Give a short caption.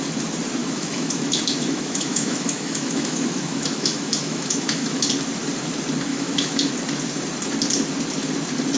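Dovo Best Quality 6/8 straight razor cutting lathered beard stubble: many short, crisp scraping strokes, some in quick runs, others singly, over a faint steady hum.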